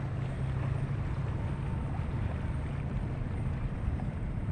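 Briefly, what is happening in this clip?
Steady low engine drone over a continuous wash of wind and water noise.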